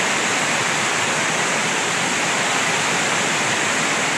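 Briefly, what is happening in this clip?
Torrential typhoon rain pouring steadily, a dense, even hiss of heavy rainfall hitting the ground and roofs.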